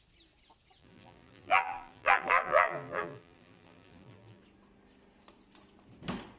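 Several short, sharp animal calls in quick succession about two seconds in, then a brief louder burst near the end.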